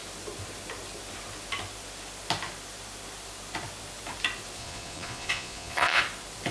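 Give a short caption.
Small irregular clicks and taps of a Phillips screwdriver seating in and turning the screws of a ThinkPad L450's plastic bottom cover, as the screws are tightened again.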